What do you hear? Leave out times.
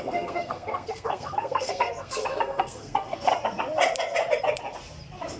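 Chickens clucking: a quick, irregular run of short calls.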